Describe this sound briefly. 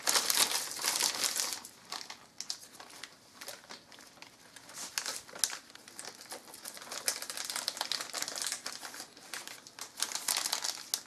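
Resealable plastic flour bag crinkling and rustling in the hands as flour is poured from it into a plastic measuring jug, in irregular bursts.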